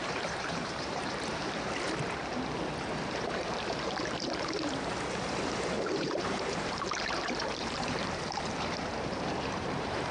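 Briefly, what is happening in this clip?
Flowing water like a running stream, an even rushing noise.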